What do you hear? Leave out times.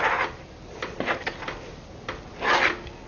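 A plastic scraper pushes thick batter through the holes of a perforated plastic spaetzle maker.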